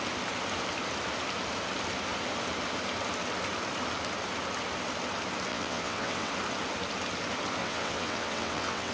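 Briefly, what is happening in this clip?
Steady rain falling: a constant, even hiss with no single drops or thunder standing out.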